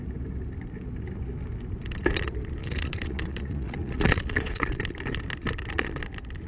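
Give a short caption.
Riding noise from a bicycle-mounted camera: a steady low rumble of wind and tyres on asphalt.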